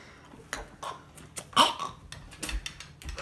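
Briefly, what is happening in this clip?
A person coughing after being fed a mouthful, with cutlery clicking against a plate.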